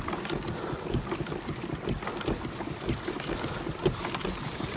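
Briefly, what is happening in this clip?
Fishing kayak under way on a lake: a steady rush of water along the hull and wind buffeting the microphone.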